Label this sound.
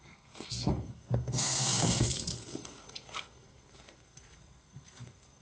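water tap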